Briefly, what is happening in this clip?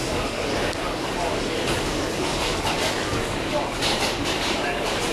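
New York City subway E train car running between stations, heard from inside the car: a steady rumble and rail noise with occasional faint clicks.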